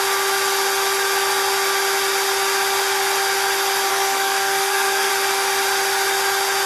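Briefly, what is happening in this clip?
CNC lathe spindle running at a steady speed with a constant high whine and hiss.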